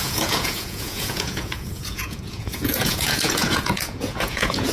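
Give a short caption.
Crinkly chip bag being handled.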